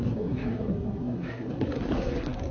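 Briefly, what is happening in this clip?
Car interior noise while driving: steady engine and road rumble.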